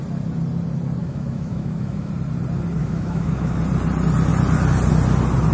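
A nearby engine running with a steady low hum, growing louder about four and a half seconds in.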